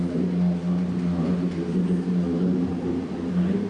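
A man chanting a recitation into a microphone, holding long drawn-out notes at a nearly steady pitch with short breaks between them.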